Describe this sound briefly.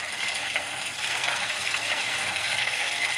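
Tipper truck dumping a load of gravel: crushed stone sliding and rattling out of the tilted bed onto the road in a steady continuous pour, with a thin steady whine beneath it.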